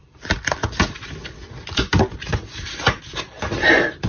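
Paperback picture book being handled: its pages rustle and flap as it is turned over and closed, a string of irregular papery clicks starting about half a second in.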